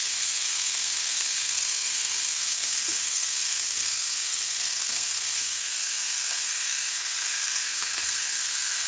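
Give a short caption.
Marinated ribs sizzling loudly in hot oil on a ridged grill pan, a steady frying hiss as the pieces are laid in one after another, with a few faint knocks.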